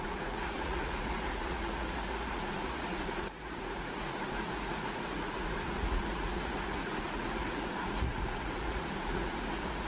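Steady rushing background noise with a low rumble underneath, and a light click about three seconds in.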